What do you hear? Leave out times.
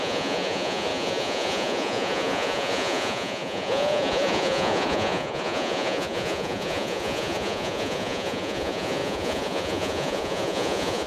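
Steady wind noise on an onboard camera's microphone, with inline skate wheels rolling on asphalt at downhill racing speed.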